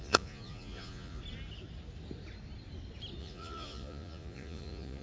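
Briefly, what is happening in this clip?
Small birds chirping and calling again and again over a steady low rumble.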